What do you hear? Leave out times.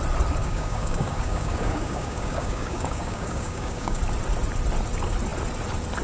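Lake water lapping against a plastic sit-on-top fishing kayak, with wind rumbling on the microphone.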